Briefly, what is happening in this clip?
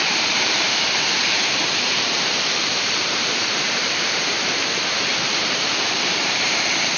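Waterfall: several streams of water falling over rock into a pool, a steady, even rush of water.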